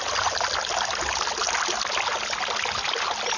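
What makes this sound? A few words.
fountain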